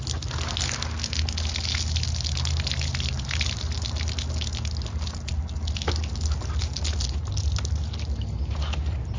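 Water draining out of a lifted pool filter cartridge and splattering onto concrete, running as a stream and then dripping, over a steady low hum.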